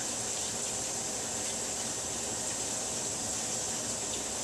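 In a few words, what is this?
water tap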